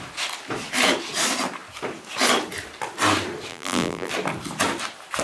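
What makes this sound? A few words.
breathing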